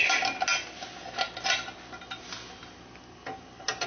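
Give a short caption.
Screws being driven by hand with an Allen wrench into a metal frame: many light, irregular clicks and taps of the hex key against the screw heads and metal, coming in clusters.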